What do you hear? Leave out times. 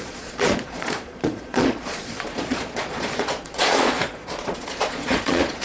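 Plastic packing tape being cut, torn and peeled off a large cardboard box, with the cardboard scraping and crinkling as the flaps are worked open. It comes as a series of noisy rasps.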